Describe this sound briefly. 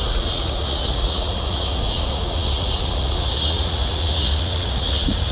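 Steady, high-pitched chorus of insects such as crickets, over a low steady rumble.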